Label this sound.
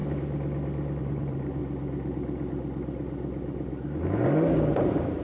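car engine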